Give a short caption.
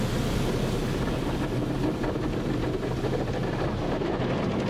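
Automatic car wash heard from inside the car: water jets spraying and foam and water washing over the windshield and body, a loud steady rush.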